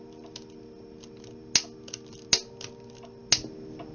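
Scissors snipping plastic shrink wrap: three sharp snips about a second apart, with a few lighter clicks between, over a faint steady hum.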